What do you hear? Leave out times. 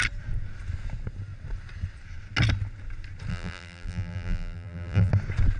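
Skis sliding and turning through snow, with a low wind rumble on the helmet camera's microphone and several sharp knocks as the skis chatter and brush through branches.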